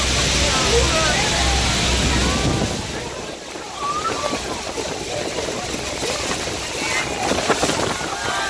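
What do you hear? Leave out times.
Tour boat's engine running with a steady low hum under passengers' chatter.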